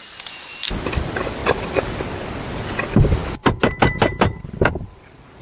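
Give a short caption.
Benchtop band saw cutting a wooden axe-handle blank.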